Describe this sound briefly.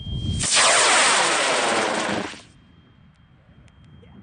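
A CTI I297 Skidmark high-power rocket motor igniting under a 4-inch Honest John model rocket.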